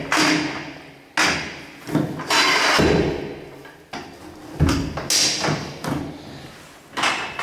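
Metal load-lock cargo bars knocking and clanking as they are set against the inner wall of a refrigerated trailer: a series of sharp knocks about once a second, each ringing on briefly in the hollow trailer box.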